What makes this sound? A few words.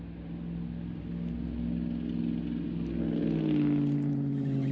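engine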